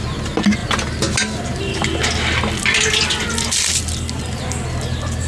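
Raw fish steaks being handled in a steel bowl of water: a few sharp clinks against the metal in the first second and a half, then short wet sloshes.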